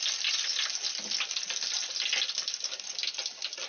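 Curry leaves and crushed garlic frying in hot oil in a perforated ladle: a dense sizzle full of fine crackles that slowly dies down.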